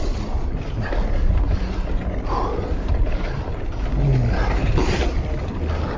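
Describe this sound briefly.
Mountain bike rolling fast down a paved road: steady tyre rumble and wind buffeting the microphone, with the bike rattling over the surface and the freewheel hub ticking as it coasts.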